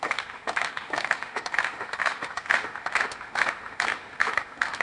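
Light applause from a small crowd of spectators: many uneven, separate hand claps.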